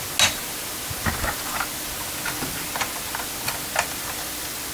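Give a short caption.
Plastic keys and springs of a MIDI keyboard being unclipped from the key bed by hand.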